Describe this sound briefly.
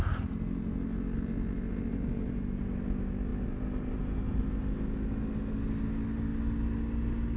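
Motorcycle engine heard from the rider's helmet camera, running at a steady cruise under a rush of wind.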